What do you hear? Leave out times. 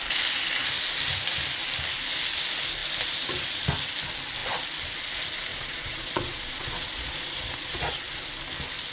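Diced tomatoes and onions sizzling in a frying pan on the hob, with a spatula clicking and scraping against the pan as they are stirred.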